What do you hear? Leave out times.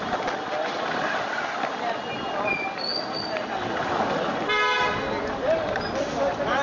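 Vehicle horns honking in busy street traffic.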